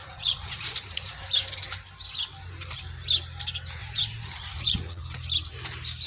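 Small birds chirping: short downward-sliding chirps about once a second, quickening into a rapid run of chirps a little past halfway, over a steady low hum.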